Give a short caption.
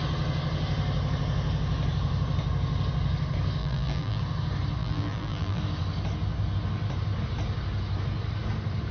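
A train at a station platform.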